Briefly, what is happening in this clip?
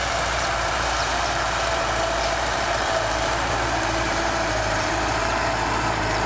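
Tractor engine running steadily under load as it pulls a disc harrow, with a wavering whine above the engine note.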